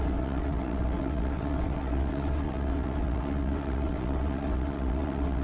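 A steady low mechanical hum with a rumble that throbs about three times a second, under a faint constant whine.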